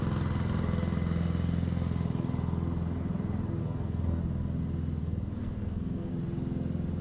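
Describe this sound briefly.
A motor running steadily, a low hum whose pitch wavers slightly, with a faint thin whine above it.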